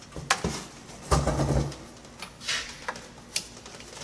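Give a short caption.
Hand work on the Jeep's steel transmission cooler line fittings: scattered metal clicks and clinks as a fitting is worked loose and the line pulled free.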